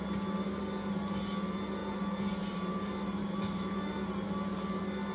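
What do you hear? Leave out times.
Ankarsrum Assistent stand mixer running steadily, its motor turning the stainless steel bowl while the dough roller kneads pizza dough.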